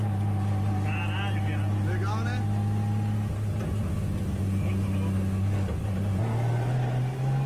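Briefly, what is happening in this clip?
Nissan 350Z drift car's forged, turbocharged Toyota 1JZ inline-six heard from inside the cabin, running at a steady low engine speed under light throttle.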